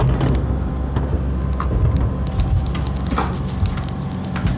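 A steady low machine hum with a scatter of light clicks and ticks.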